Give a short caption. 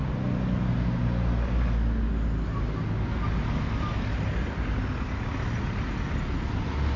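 Road traffic and vehicle noise: a low engine rumble with tyre and road noise, swelling a few times as vehicles speed up or pass.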